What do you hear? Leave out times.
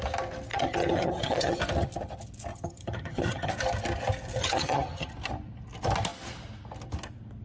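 Clear plastic protective cover over a Notifier pull station being handled and lifted, giving irregular plastic clattering and knocks in several bunches.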